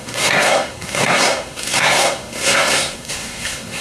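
Kitchen knife slicing a celery stalk into thin pieces on a cutting board: about five cuts, roughly one every three-quarters of a second, the last ones weaker.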